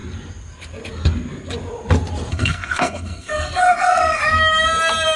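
Small clicks and knocks of a circuit board being pushed into a snug wooden box, with one sharp click about halfway through. In the second half a long pitched animal call is held for about two seconds.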